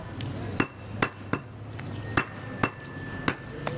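Butcher's cleaver chopping goat meat on a wooden stump chopping block: about six sharp chops, unevenly spaced, roughly two a second.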